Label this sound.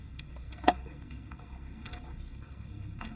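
rifle scope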